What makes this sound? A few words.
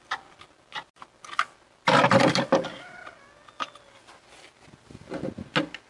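socket wrench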